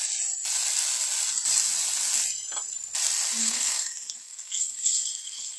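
Small patties of ground thankuni-leaf batter sizzling in hot mustard oil on a tawa. The hiss surges each time a fresh patty goes into the oil, about four times, then settles lower for the rest.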